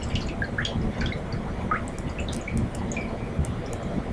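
Water dripping off a freshly rinsed whole raw chicken into a basin of water below, in scattered small drops.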